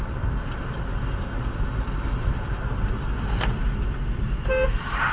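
Steady road and engine noise inside a moving car, picked up by a dashcam. Near the end there is a short pitched note and a brief hiss.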